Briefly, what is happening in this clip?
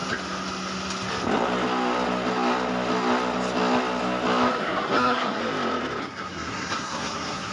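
Concrete paver block machine running.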